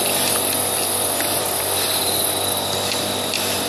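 A cat eating from a plate, a few short crunches of dry kibble in the last second or so, over the steady high chirring of insects.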